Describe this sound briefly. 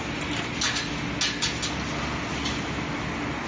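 Aluminium profile line machinery running with a steady hum.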